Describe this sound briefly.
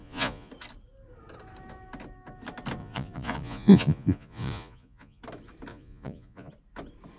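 Hands-on installation work: irregular clicks, taps and knocks of tools and parts being handled against sheet-metal ductwork, with a couple of louder thumps.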